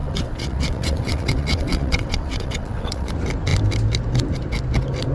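Serrated metal fish scaler scraping the scales off a mangrove snapper in quick, even strokes, about five a second, with a low steady hum underneath.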